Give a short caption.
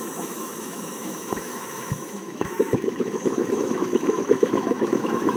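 Scuba breathing heard underwater.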